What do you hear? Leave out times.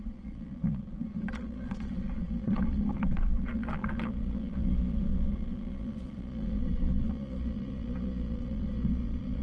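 Off-road 4x4's engine running steadily at low revs, heard from inside the cab. Scattered knocks and rattles come through as the body jolts over rough ground.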